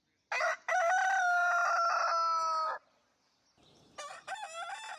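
A rooster crowing twice. The first crow starts about half a second in and is a long held note that sinks slightly before cutting off around three seconds. A second crow begins near the end.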